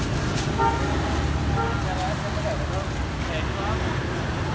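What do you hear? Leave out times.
Steady low rumble of street traffic and idling engines.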